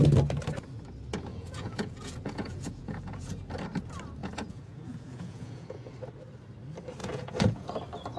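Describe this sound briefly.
Corrugated plastic snorkel air hose and air filter housing being handled and fitted by hand: irregular plastic clicks, creaks and rubbing.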